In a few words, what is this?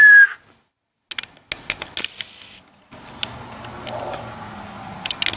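whistle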